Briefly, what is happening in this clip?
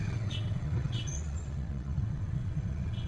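Steady low rumble of idling engines, heard from inside a car cabin, with a wheel loader running close alongside. A few short high clicks sound over it.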